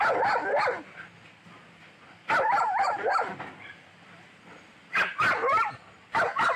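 Dog barking and yipping in four quick bouts of several rapid barks each, with quieter gaps between them.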